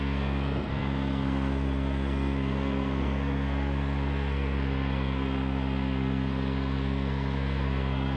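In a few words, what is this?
ATV engine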